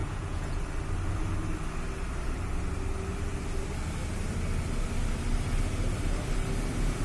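A vehicle driving along a mountain road: a steady engine hum over a deep, continuous rumble of road noise, with an even hiss on top.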